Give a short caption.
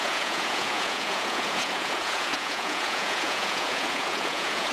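Rainbow trout thrashing and splashing at the surface of a netted pen in a feeding frenzy, a steady churning splash of water with a few small sharper splashes.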